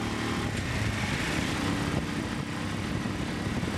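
Cruiser motorcycle engine running steadily while riding, under a broad rush of wind noise.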